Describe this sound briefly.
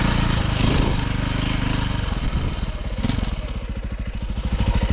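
Dirt bike engine heard close up from a helmet camera while riding.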